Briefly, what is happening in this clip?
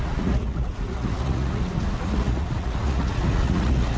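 Wind buffeting the microphone: a loud, unsteady rumble that fills the whole stretch.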